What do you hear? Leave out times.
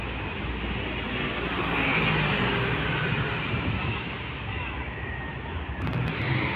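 Diesel truck engine running and tyres rolling as a container truck passes close, over steady road traffic noise.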